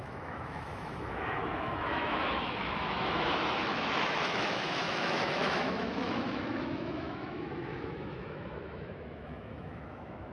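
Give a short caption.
Jet engines of a four-jet military demonstration formation flying overhead.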